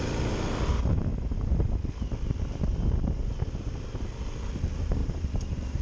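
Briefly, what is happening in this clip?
Yamaha Super Ténéré's parallel-twin engine running while the motorcycle is ridden on a dirt road. The engine note holds steady for stretches and rises and falls with the throttle in between, over rough road and wind noise.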